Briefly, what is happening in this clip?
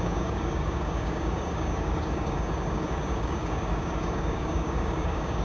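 A road vehicle's engine idling steadily while it waits at a closed level crossing, with a thin, steady high-pitched tone above it.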